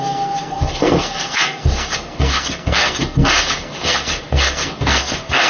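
Soft bread dough being slapped, pressed and folded by hand on a floured pastry mat, then pushed and scraped along the mat with a plastic dough scraper: a string of irregular soft thuds and short scrapes.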